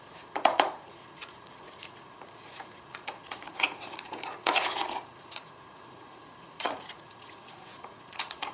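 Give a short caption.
A dog nosing and pawing at a hard plastic puzzle board. The bone-shaped plastic pieces give irregular clicks, knocks and short rattles as they are pushed, lifted out and knocked against the board.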